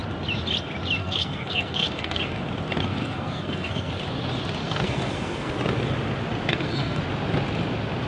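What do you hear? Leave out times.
A2-class Melbourne tram rolling slowly along street track amid passing car traffic, with wind buffeting the microphone.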